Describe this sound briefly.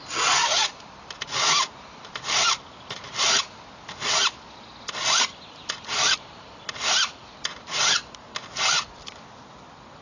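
Flat hand file rasping across the steel teeth of a two-man crosscut saw as each tooth is sharpened.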